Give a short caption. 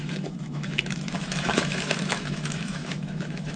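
Paper burger wrapper crinkling and rustling as a Burger King Whopper is unwrapped and handled.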